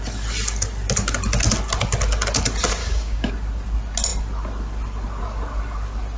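Computer keyboard typing a quick run of keystrokes for about three seconds, followed by a sharper mouse click a little after four seconds in.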